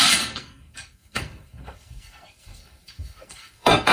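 Kitchen crockery being fetched: a burst of rummaging and cupboard noise at the start, then a couple of sharp clacks near the end as a ceramic plate is set down on the worktop.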